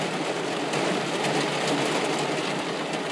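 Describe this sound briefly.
Heavy storm rain pouring down and beating on window glass: a steady rushing noise with scattered sharp ticks of individual drops.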